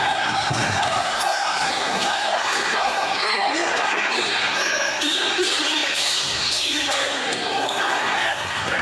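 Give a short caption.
Basketball game sounds in a large gym: a basketball bouncing on the hardwood floor amid players' voices, echoing in the hall.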